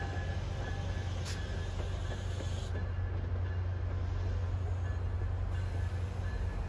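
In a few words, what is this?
locomotive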